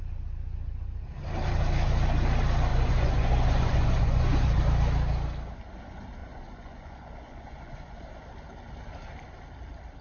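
Narrowboat diesel engine running steadily. It is much louder for about four seconds from about one and a half seconds in, while the boat passes under a stone bridge arch, then it falls to a fainter, steady engine hum.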